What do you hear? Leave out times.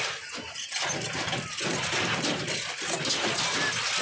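Fairground monster-truck ride car clattering and jolting as it bounces along, a loud, continuous jumble of rattles and knocks.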